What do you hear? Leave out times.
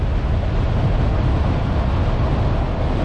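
Wind buffeting a car-mounted camera's microphone, with steady road and tyre noise from the moving car.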